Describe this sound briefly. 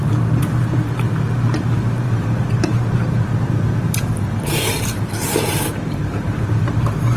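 Someone eating rice noodles from a ceramic bowl with chopsticks and a metal spoon: soft chewing and a few sharp clicks of the utensils against the bowl.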